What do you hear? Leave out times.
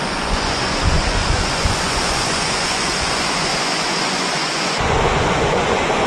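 Fancher Falls, a waterfall about 70 feet tall, pouring into its pool.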